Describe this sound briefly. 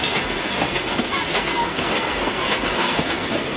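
Narrow-gauge steam train running: wheels clattering over the rail joints and the wooden carriage rattling.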